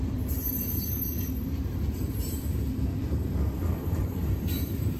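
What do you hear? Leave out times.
Freight train of gondola and hopper cars rolling past: a steady heavy rumble of steel wheels on the rails, with high-pitched wheel squeal coming and going.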